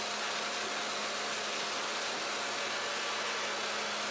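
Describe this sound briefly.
Large tree-stump shredder and excavator running together: a constant mechanical whirr with steady humming tones and no breaks, as stumps are fed into the shredder's hopper.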